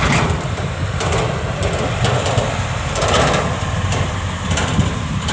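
A small engine running steadily in the background, with a few short rustling noises over it.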